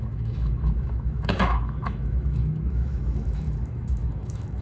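Small metal clinks and jingles of a silver Pandora charm bracelet and its charms being handled, with a brief scraping rustle about one and a half seconds in, over a steady low hum.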